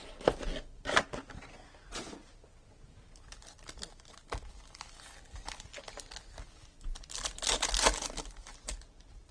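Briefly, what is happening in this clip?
Foil trading-card pack wrappers being torn open and crinkled by hand, in irregular bursts with short pauses between packs.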